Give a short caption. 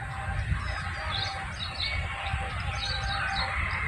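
Many birds chirping and calling outdoors, short calls overlapping throughout, with a few louder, harsher calls among them and a low rumble underneath.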